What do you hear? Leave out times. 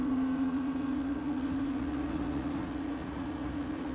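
Triumph Tiger 800 XCx's three-cylinder engine pulling the bike along a dirt road.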